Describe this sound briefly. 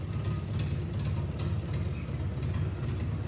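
Mahindra tractor's diesel engine running at low, steady revs as the tractor is driven slowly forward.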